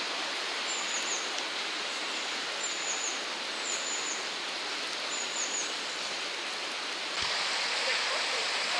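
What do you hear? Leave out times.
Steady rushing of a fast whitewater river over rocks.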